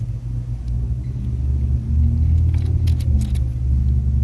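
Low steady rumble that swells about two seconds in, with a few light metallic clicks as small parts of a 6T45 automatic transmission are handled.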